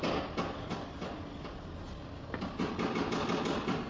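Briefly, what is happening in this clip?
Plastic interior door trim panel of a Toyota Highlander being pried and pulled loose with a hand tool: a long run of clicks, knocks and plastic rattles.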